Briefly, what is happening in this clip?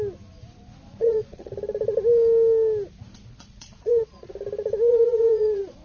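Puter pelung, a white collared dove kept for its long voice, cooing over and over.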